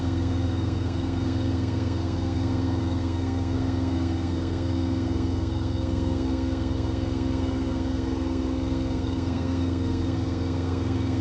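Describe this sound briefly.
Beko front-loading washing machine running with water in its turning drum.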